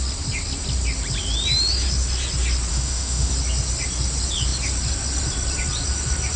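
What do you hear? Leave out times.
Forest ambience.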